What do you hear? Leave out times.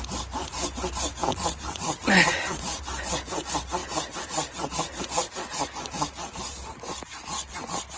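Folding hand saw cutting through a dead log with quick, steady back-and-forth strokes.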